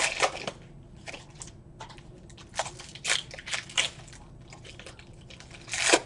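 Trading-card pack wrappers crinkling and tearing as they are handled, in scattered short bursts, the loudest near the end.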